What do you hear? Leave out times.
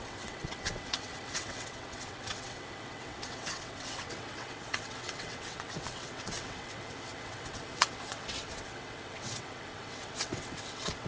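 Square sheet of origami colour paper rustling and crinkling as it is folded and creased by hand, in scattered small crackles and clicks, a few of them sharper.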